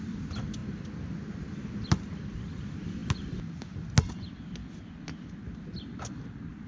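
Nike Jordan Hyper Grip basketball bouncing on a hard court: a few separate sharp bangs, the loudest about four seconds in, over a steady low rumble.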